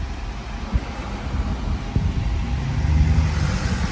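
Road traffic passing, heard from inside a parked campervan: a low rumble that swells over the last couple of seconds. There is a short click at the very start.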